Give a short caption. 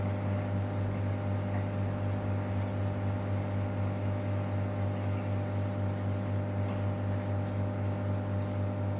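Steady electrical hum of aquarium equipment such as a pump.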